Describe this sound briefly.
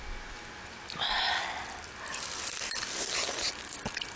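Close-up eating sounds of steamed blue crab: wet sucking, chewing and a run of small sharp clicks and cracks of shell.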